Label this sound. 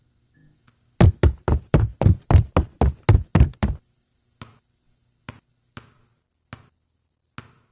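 bouncing ball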